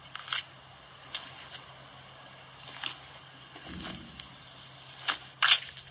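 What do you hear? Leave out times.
Footsteps squelching through mud.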